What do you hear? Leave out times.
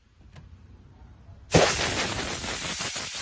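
Compressed-air blow gun blasting air through a removed car air-conditioning evaporator core to clean it, in three hissing bursts.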